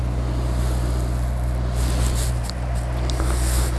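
A golf putter striking the ball once with a short, light click about a fifth of a second in, over a steady low hum.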